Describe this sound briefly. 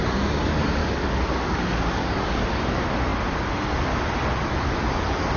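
Steady city street traffic noise.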